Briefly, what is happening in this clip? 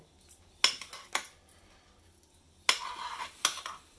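Metal spoon clicking and scraping against a glass baking dish while mashed swede is spread level, in scattered sharp taps and a few short scrapes.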